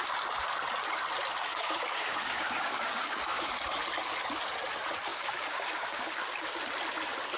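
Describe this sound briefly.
Shallow creek water running and trickling over bedrock, a steady rushing hiss.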